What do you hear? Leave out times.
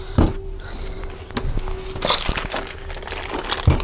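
Plastic packaging crinkling and rustling as wrapped hair-dryer parts are handled.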